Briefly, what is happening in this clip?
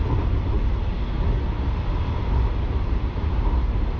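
Local electric train running along the line, heard from inside the car: a steady, continuous low rumble of wheels on rail with faint occasional clicks.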